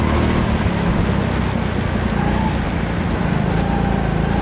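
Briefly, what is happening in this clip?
Go-kart engine heard on board at racing pace, its note climbing again and again as it revs up along the straights and dropping back for the corners.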